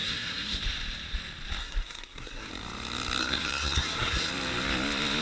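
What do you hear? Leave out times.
Motocross bike engine heard from on board, its pitch repeatedly rising and falling as the rider accelerates and shuts off through the corners and straights, with wind rumbling on the microphone.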